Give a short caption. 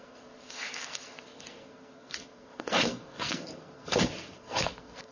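Handling of coin packaging: short scrapes and clicks as a card sleeve and a clear acrylic coin holder are slid and moved about, irregularly spaced.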